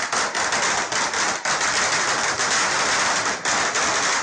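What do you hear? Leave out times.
Strings of firecrackers going off in a long, dense crackle of rapid bangs.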